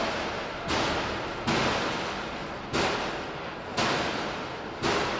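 Loud bangs on a hard surface, about one a second and six in all, each sharp hit ringing on and fading away before the next.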